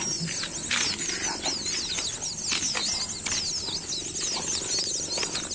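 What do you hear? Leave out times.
Dense chorus of night insects chirping high and fast without a break, with a few scattered clicks and rustles in the undergrowth.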